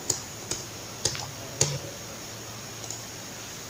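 Four faint computer clicks in the first two seconds, over near-silent room tone.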